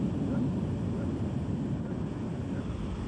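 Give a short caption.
A steady low rumble with no clear rhythm or pitch.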